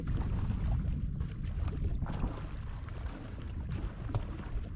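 Wind buffeting the microphone, a steady low rumble, over water sloshing around a drifting jetski, with a few faint ticks.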